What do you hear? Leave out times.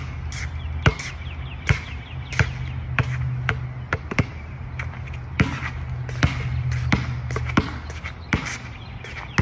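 Basketball dribbled on a hard outdoor court.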